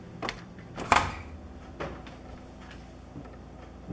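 Camera being handled and set in place: a few sharp knocks and clicks, the loudest about a second in, with fainter ticks after, over a low steady hum.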